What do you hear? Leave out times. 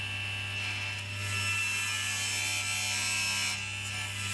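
Table saw running and cutting an epoxy-resin panel in several passes.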